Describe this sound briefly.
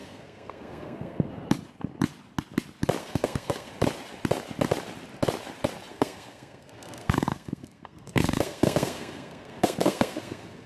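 Phantom 'God of Fire X2' 500 gram fan cake firing a rapid, dense string of shots and bursts, coming in louder waves.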